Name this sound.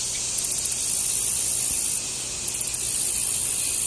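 insect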